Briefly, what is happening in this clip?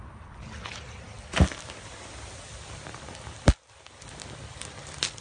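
Sodium metal reacting with water inside a plastic bottle and exploding.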